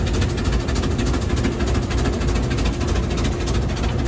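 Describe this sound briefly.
Steam road locomotive heard from its footplate while driving along: the steady, loud running noise of the engine and gearing.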